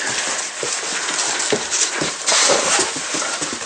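A Weimaraner puppy's paws making scattered light taps and scuffs as it moves about close by, with a brief rush of rustling noise about two and a half seconds in.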